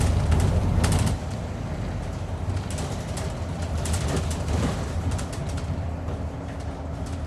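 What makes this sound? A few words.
bus engine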